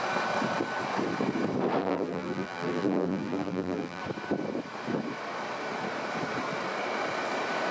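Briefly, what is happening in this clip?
Hitachi Class 800 bi-mode train's underfloor diesel generator units and cooling fans running, a steady hum with a high whine on top.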